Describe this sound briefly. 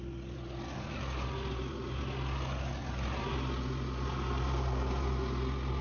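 Vermeer mini skid steer's engine running, swelling and easing with the load as it scrapes up raked debris, with a few short knocks from the attachment.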